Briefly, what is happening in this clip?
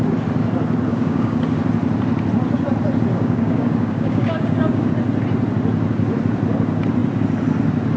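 Street traffic: a vehicle engine running with a steady low drone.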